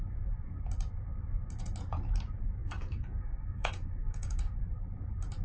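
Scattered clicks of a computer mouse and keyboard, about a dozen, some in quick pairs, over a steady low hum.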